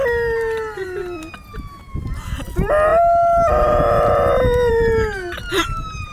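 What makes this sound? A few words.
dog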